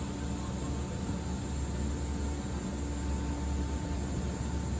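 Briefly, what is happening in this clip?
High-speed ferry's engines running steadily at cruising speed: a loud low drone with a faint steady whine above it, over a rush of wind and churning water.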